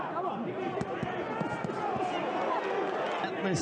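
Boxing arena crowd noise: many overlapping voices and shouts, with short sharp thuds of gloved punches landing now and then.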